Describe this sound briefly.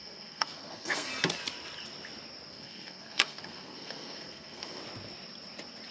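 Steady high-pitched insect drone, with the faint handling noises of casting and reeling from a fishing kayak.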